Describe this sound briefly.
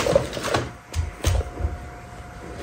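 Soft rustling and light knocks of eggplants and green chili peppers being handled in and beside a wicker basket, in a few short clusters.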